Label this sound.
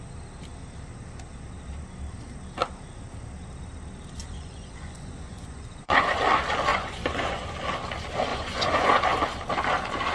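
peanuts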